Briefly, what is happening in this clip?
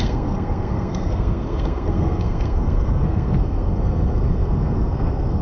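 Low, uneven rumble of wind on the microphone.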